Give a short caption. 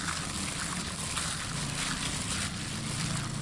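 Wet squelching and sloshing as a hand in a plastic bag kneads raw frog pieces in a sticky marinade in a bowl, with small crackles from the plastic and the wet mix.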